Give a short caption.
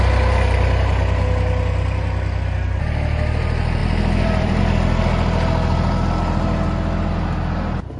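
Kubota L3010 compact tractor's diesel engine running as it carries a stump in its front-loader bucket.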